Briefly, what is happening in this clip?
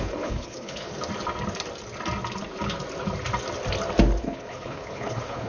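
Water running into a kitchen sink and flowing down a drain just cleared of grease with a drum auger, with scattered knocks and clatter from handling the auger.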